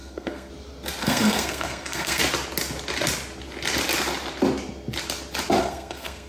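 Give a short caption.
Plastic bag of pancake mix and its cardboard box being handled and opened, crinkling and rustling in short irregular bursts.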